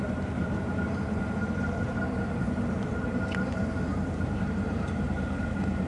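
Fireboat's diesel engines running with a steady low rumble as the boat moves slowly through the water, with a faint steady whine above it. A single click sounds about three and a half seconds in.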